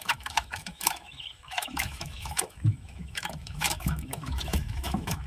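A freshly landed fish flopping on a boat's wet deck, its body slapping the boards in quick, irregular smacks. A low rumble runs underneath from about two seconds in.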